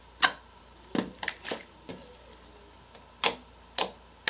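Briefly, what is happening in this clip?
Fingers pressing and poking slime, pushing air out of it in a series of sharp clicking pops, about nine, spaced irregularly.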